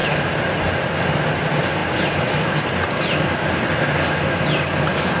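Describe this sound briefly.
Onions, tomatoes and cashews frying in a non-stick kadai over a steady low hum and hiss.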